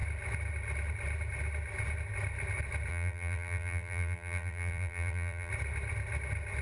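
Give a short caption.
GTO drag race car's engine idling steadily, heard from inside the cockpit, with no revving.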